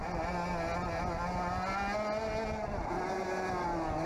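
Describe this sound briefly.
100cc Parilla reed-valve two-stroke kart engine at racing speed, heard from the driver's seat.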